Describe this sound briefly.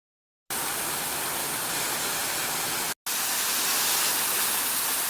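A sheet of water from a wall fountain pouring onto a paved basin: a loud, steady splashing rush.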